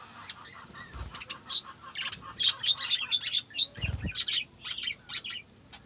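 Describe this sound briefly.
A small flock of budgerigars chirping and chattering in quick, sharp bursts.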